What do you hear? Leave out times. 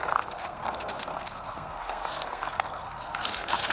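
Handling noise from a body-worn police camera rubbing against the wearer's clothing as she moves, with irregular clicks and scrapes over a steady hiss.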